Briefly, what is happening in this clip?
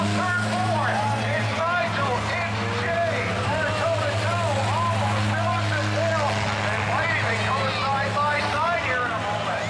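Race car engines with their rear tyres replaced by steel-plated 'ski' rims, running and revving steadily.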